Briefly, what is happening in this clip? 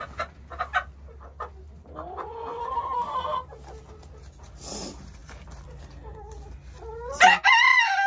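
Chickens in a coop as a hen is caught.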